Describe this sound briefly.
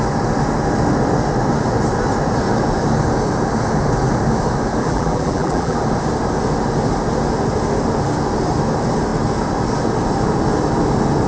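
Steady engine and cabin rumble inside an airliner taxiing along the runway after landing, with a faint steady hum.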